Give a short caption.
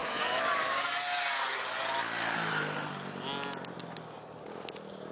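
Small racing ATV engines revving and changing pitch as they run round a dirt track.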